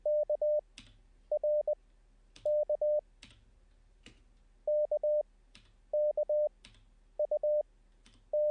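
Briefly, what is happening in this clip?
Morse code practice audio.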